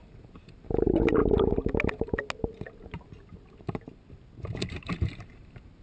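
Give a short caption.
Underwater sounds of a freediver working among submerged branches around a speared fish: scattered muffled knocks and rushes of bubbles.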